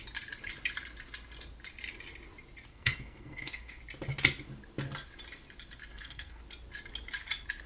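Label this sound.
toy car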